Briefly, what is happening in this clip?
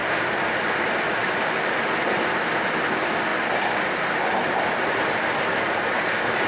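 Kotoden electric train running along the track, heard from the driver's cab.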